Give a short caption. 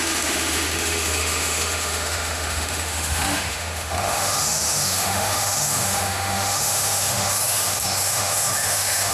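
String trimmer running steadily as it cuts grass.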